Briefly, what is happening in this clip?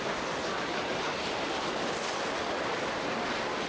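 Steady rush of surf breaking in rough seas, with wind.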